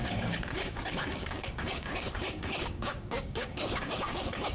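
Metal spoon scraping and pressing blended tomato puree through a stainless steel mesh strainer, in a run of short, uneven scraping strokes, a few each second, to sieve out the seeds and skins.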